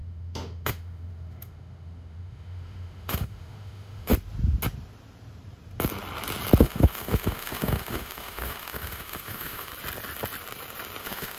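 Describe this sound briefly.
Stick (MMA) arc welding from a homemade full-bridge welding inverter set to 100 A: a few sharp snaps as the electrode is struck.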